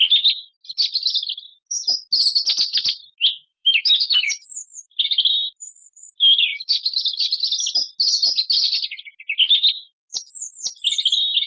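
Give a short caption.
European robin singing.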